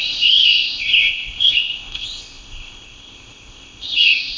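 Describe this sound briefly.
A songbird singing.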